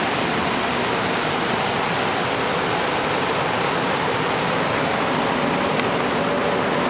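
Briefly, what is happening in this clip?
Inside a Montreal Métro MR-63 rubber-tyred car in motion: a steady rushing noise from the tyres and running gear, with faint motor whines that slowly shift in pitch.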